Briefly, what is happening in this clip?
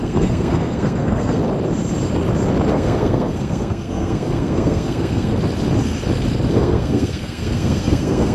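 John Deere 6930 tractor's six-cylinder diesel engine working under load while pulling a reversible plough.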